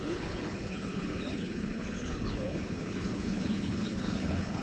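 Outdoor hillside ambience: a steady low background noise with a few faint, short bird chirps.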